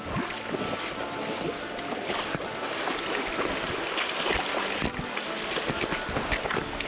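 Rushing water of a stream rapid, a steady hiss broken by frequent short, sharp splashes and knocks.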